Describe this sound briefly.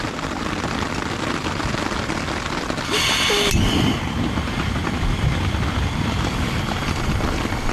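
Portable butane camping stove being lit.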